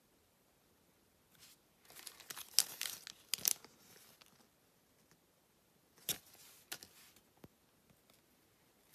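Foil trading-card pack wrapper crinkling and rustling in the hands in two spells, the longer one starting about one and a half seconds in and a shorter one past the middle, followed near the end by a couple of light taps as cards are laid down on a table.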